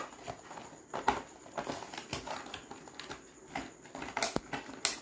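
Clear plastic stationery pouch crinkling and rustling as it is handled and rummaged through, with scattered short clicks and taps at irregular intervals.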